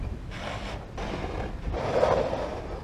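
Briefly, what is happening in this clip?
Wooden pins of a plywood pin art wall sliding in their holes as a hand pushes into the tiles: a run of short wooden rubbing swishes.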